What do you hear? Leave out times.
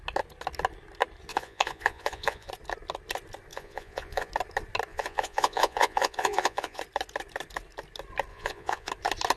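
Metal spoon beating thick batter in a steel-lined bowl.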